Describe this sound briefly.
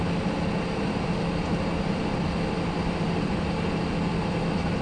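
Steady cockpit noise of a Cessna Citation Sovereign business jet in its climb after takeoff.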